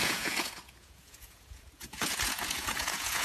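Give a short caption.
Dry leaves and twigs rustling and crackling under bare feet and hands, in several bursts.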